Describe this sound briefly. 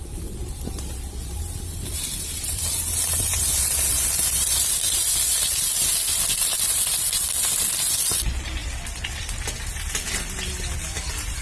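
Irregular crackles and snaps from a stick fire in a clay stove.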